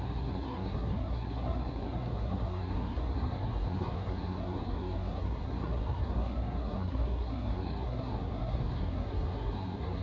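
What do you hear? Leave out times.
Boat engine running steadily: a loud, even low drone with a thin steady whine above it.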